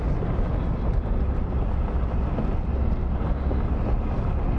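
Chevrolet Silverado ZR2 pickup truck driving, a steady low rumble of engine and tyres on the move.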